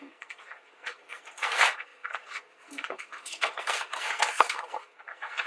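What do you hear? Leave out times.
Hard plastic model-kit sprue being handled and lifted out of its box: irregular light clicks, taps and rattles of plastic, with a few brief rustles.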